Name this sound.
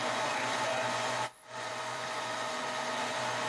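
lathe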